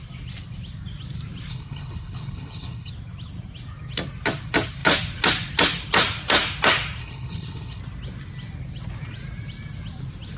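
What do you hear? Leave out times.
Steel hammer driving nails into wooden poles.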